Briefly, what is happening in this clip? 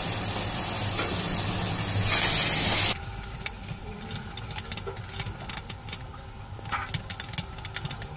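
Vegetables frying and sizzling in oil in a pan as eggs are cracked in.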